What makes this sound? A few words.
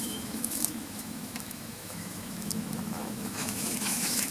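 plastic film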